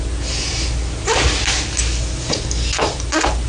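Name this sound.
pacifier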